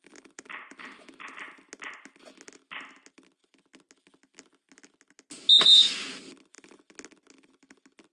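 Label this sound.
whistle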